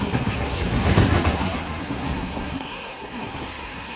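An express train with LHB coaches passing close on the next track, heard from the open doorway of a moving train: a rush of wheels and air that is loudest about a second in, then fades as the last coach goes by.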